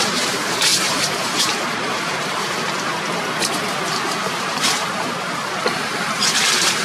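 Dry leaves rustling and crackling in short bursts as long-tailed macaques scuffle in the leaf litter, over a steady background noise.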